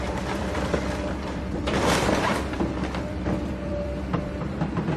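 Caterpillar hydraulic excavator's engine running steadily while its bucket tears into a wood-framed house, wood cracking and splintering. A loud crash of falling debris comes about one and a half seconds in, followed by scattered snapping and cracking of boards.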